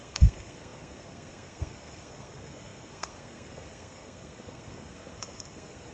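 A handful of sparse computer mouse clicks, spaced a second or more apart, over a quiet background, with a louder low thump about half a second in.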